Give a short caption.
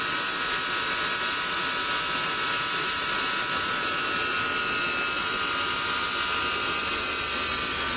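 Steam hissing hard from a valve nozzle into a small handmade steam turbine that spins a DC motor used as a generator, loaded with a 12-volt lamp. A steady high whine from the spinning turbine and generator rides over the hiss and slowly sinks in pitch.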